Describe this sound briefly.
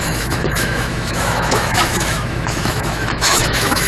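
Cardboard box flaps and a plastic packing bag rustling and scraping as a box is opened by hand, in short irregular bursts with small clicks and knocks.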